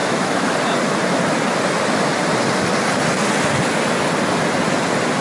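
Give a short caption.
Fast-flowing floodwater rushing and churning through a street: a steady, unbroken rush of water.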